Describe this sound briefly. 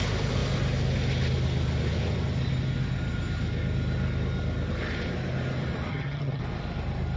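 Freight train going by, with a steady low diesel engine rumble that fades gradually as it moves away.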